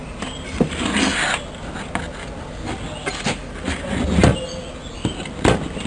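Handling noise from a CRT television's circuit board being lifted and moved: a rustle of wires about half a second in, then a few sharp knocks of the board and chassis parts, the loudest two close together near the end.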